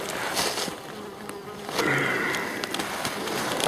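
Flies buzzing faintly around close by, mostly in the second half, with a few light clicks.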